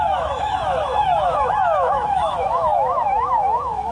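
Ambulance siren sounding close by, its pitch sweeping up and down in long wails that speed up to a fast yelp about halfway through, then ease off near the end. Steady road and traffic rumble underneath.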